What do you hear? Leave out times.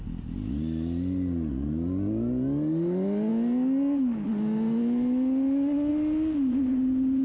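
Motorcycle engine heard from a helmet-mounted camera, with road and wind noise. The revs fall as the bike slows.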